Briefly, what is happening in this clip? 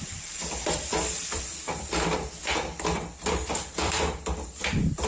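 Steel spoon stirring lumps of jaggery in a steel kadai, scraping and knocking against the pan in irregular clinks as the jaggery is worked with a little water to melt it.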